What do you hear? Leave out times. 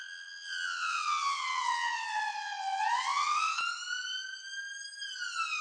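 Siren wailing.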